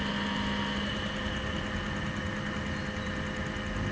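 Webasto fuel-burning coolant pre-heater starting up under a Range Rover Sport TDV8 bonnet, its burner not yet lit: a steady electric motor hum made of several constant tones. One higher tone stops about a second in.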